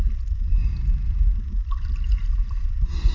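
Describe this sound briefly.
Underwater scuba sounds: a steady low rumble of water moving over the camera.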